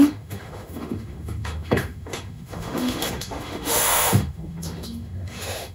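A plastic-wrapped shipping package being handled and opened with a pen tip: scattered small crinkles and clicks, then a louder half-second tearing rasp about three and a half seconds in. A short rising vocal sound comes at the start.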